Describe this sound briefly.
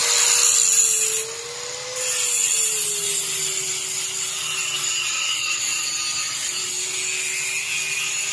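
A small motor running steadily, with a whine that wavers slowly up and down in pitch over a loud hiss.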